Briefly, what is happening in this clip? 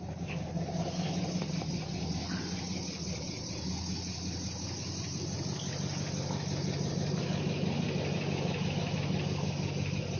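1968 Ford Fairlane's engine idling steadily.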